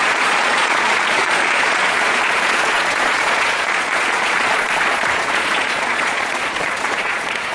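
Audience applauding: a dense, steady clapping that slowly tapers off over the last couple of seconds.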